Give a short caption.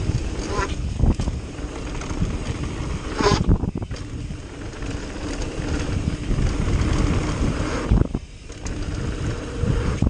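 Mountain bike riding down a dirt jump trail, heard from a handlebar-mounted camera: wind rushing over the microphone, tyres rolling on packed dirt and the bike rattling over bumps. The rush drops out briefly a few times.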